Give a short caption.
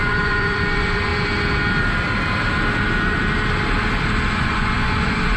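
Tomos 50 cc two-stroke racing moped engine running flat out at a steady high pitch, with wind rushing over the onboard microphone.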